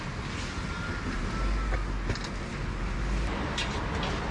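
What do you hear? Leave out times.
Busy street ambience: a steady traffic rumble with scattered sharp clicks and knocks.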